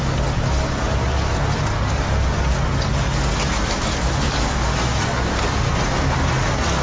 Budapest, Bajza u., Hungary - Pigeons games
Epreskert (Mulberry Garden) inherited its name from the mulberry trees that covered the area and belongs to the Academy of Fine Arts. Epreskert consists of five buildings each containing studios and was founded as a master painter school in 1882 and has been an integral part of the Academy since 1921. Cold December morning falling leafs from mulberry trees used by flock of pigeons to exercise some strange game just above my head.
1 December 2018, 08:21